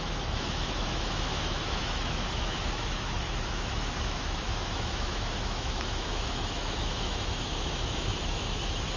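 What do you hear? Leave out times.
Steady rushing noise of wind and a ship's churning wake, over a low, even hum from the ship's engines.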